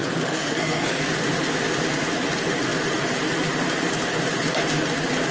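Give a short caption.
Snap beans and ground pork sizzling and simmering in a pan with a little water.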